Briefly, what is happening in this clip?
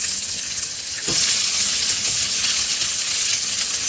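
Thin-sliced pork wrapped around kabocha squash slices sizzling in hot oil in a frying pan.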